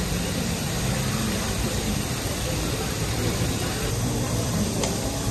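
Steady sizzling hiss from food cooking on a teppanyaki iron griddle, with a faint low hum underneath.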